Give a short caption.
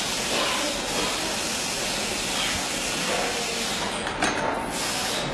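Steady loud hiss of background noise.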